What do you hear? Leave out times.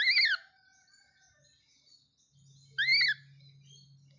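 Baby macaque giving short, high-pitched squeaky calls, about seven of them spread out.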